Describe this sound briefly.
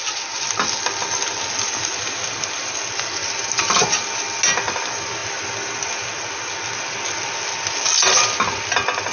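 Oil sizzling faintly in a stainless steel frying pan while a perforated metal spatula scrapes and knocks against the pan, scraping out the last of the fried minced pork.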